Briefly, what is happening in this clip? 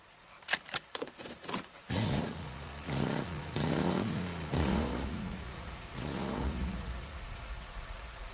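Revving car-engine sound, its pitch rising and falling several times.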